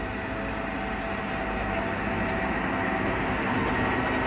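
Diesel engine of a yellow railway track-maintenance machine running as it travels along the line, a steady drone that grows louder as it approaches.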